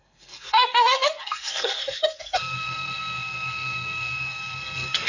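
A person giggling: a high-pitched run of short laughs about half a second in. After that, a steady high whine over a low hum.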